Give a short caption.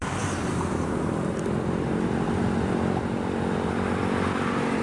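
Road traffic passing close by: a steady stream of cars and small motor scooters, with engines and tyre noise.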